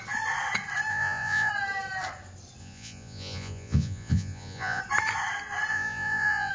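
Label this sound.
rooster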